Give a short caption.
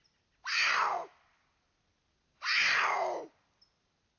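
A cougar screaming.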